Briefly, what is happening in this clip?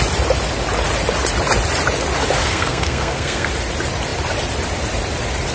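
Shallow stream running over rocks as a steady rushing hiss. Scattered light footsteps and rustles come through it as a person wades out and walks through grass and stones.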